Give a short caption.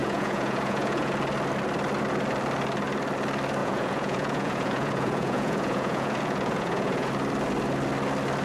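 Helicopter hovering overhead with a signal slung beneath it on a long line, its rotor and engine running steadily: a low hum of a few held tones under an even rushing noise.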